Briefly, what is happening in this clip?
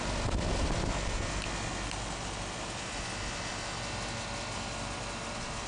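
Air-Ease Concept 10 outdoor air-conditioning condenser unit running, with a steady hum and airy fan noise.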